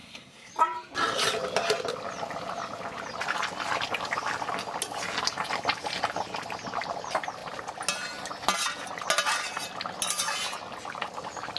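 A metal ladle stirring and scraping around a metal wok of boiling curry, with the thick curry bubbling steadily and small clinks of metal on metal. A sharp metal knock comes about half a second in.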